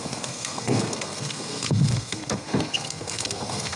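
Irregular knocks, cracks and clicks of a canoe being worked through dry reeds and fallen branches, wood and paddle knocking against the hull, with one louder thump about two seconds in.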